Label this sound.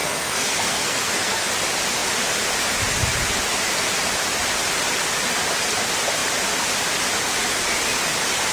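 hiss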